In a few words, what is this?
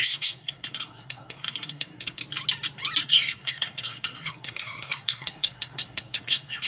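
budgerigar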